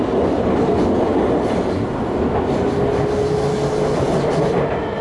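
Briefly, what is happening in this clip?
Interior of a Tobu 50000-series electric train's motor car pulling away and running at speed: the traction motors whine with a rising pitch as it accelerates, over a steady rumble of wheels on rail with some rail-joint clatter.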